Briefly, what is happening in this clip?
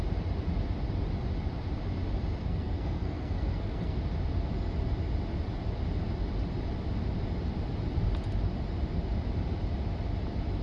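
Semi-truck driving steadily at highway speed, heard inside the cab: an even, low diesel engine drone mixed with road noise.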